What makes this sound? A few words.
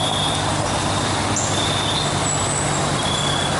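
insect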